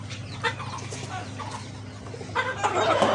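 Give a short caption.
Bantam chickens in a coop clucking, short calls scattered throughout.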